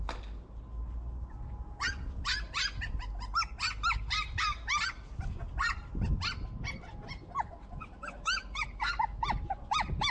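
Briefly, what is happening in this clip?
Puppies whimpering and yipping: bunches of short, high-pitched cries with brief pauses between them.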